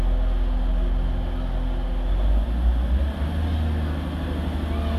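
Diesel engines of a Class 185 diesel multiple unit running as the train moves slowly along the platform, a steady low drone whose note shifts about two and a half seconds in.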